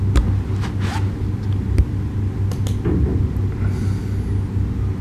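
A few short computer-mouse clicks and light knocks over a steady low hum.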